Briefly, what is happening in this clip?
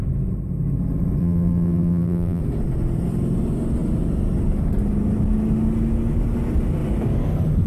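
A 1998 Camaro's LS1 5.7-litre V8 heard from inside the cabin while driving, a loud, steady low rumble whose pitch rises several times as the car pulls away and accelerates.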